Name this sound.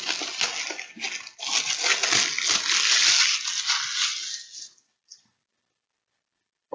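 plastic packaging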